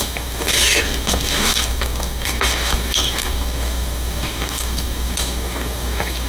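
A man chewing mouthfuls of chewy tteokbokki rice cakes close to the microphone, with soft mouth smacks and scattered small clicks.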